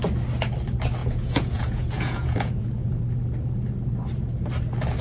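Hands settling an orchid into a plastic pot of bark mix, LECA and packing peanuts: scattered light rustles and clicks of the media and plastic pot, a few sharper ones about a second and a half and two and a half seconds in, over a steady low hum.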